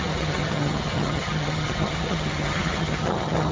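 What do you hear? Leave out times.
Quadcopter's electric motors and propellers, heard from the camera riding on the drone.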